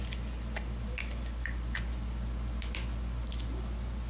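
Scattered light clicks and taps, about eight, a few with a short squeaky tone, over a steady low hum.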